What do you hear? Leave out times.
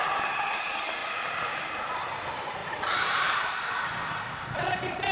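Indoor handball match: the ball bounces on the wooden court while players' and spectators' voices call out and echo in the hall.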